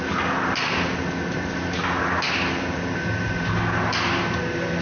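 A screen-printing squeegee dragged across an inked silk-screen frame in three scraping swishes, about one and a half seconds apart, over a faint steady hum.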